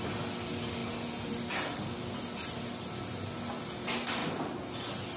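Plastic injection molding machine running with a steady low hum, broken by several short hisses of air.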